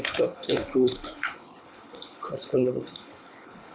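Computer keyboard keys and mouse clicks: a quick run of sharp clicks in the first second and a half, then a few scattered ones.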